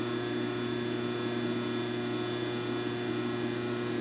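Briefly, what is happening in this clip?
Phase-O-Matic CNC phase converter running with a steady, loud electrical hum.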